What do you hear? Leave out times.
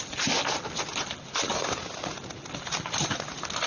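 Footsteps crunching on packed snow, an irregular run of short crackling crunches and scuffs as several people walk.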